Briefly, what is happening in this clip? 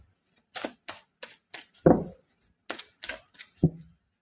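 A tarot deck being shuffled by hand: a run of irregular card slaps and snaps.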